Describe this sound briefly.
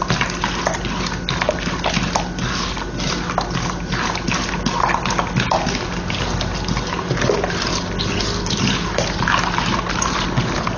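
Hand beating raw eggs and sugar in a large bowl: wet, uneven sloshing strokes with small splashes, working the mixture until the sugar dissolves.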